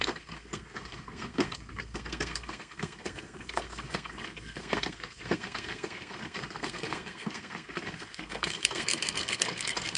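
Small blade shaving and scraping the edge of a clear plastic reproduction part to make it fit: faint scratchy scrapes and light clicks, turning into a quicker, denser run of fine scratches about eight and a half seconds in.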